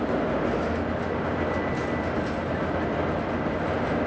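Volvo B9TL double-decker bus cruising at a steady speed, heard from inside the lower deck: the drone of its rear-mounted six-cylinder diesel engine mixed with road and tyre noise. A faint thin whine sounds for a couple of seconds in the middle.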